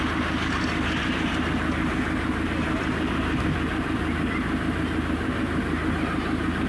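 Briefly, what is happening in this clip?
Steady low engine hum with a fast, even pulsing, typical of an engine idling.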